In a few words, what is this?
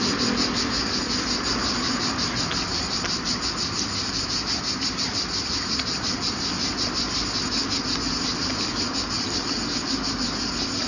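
insects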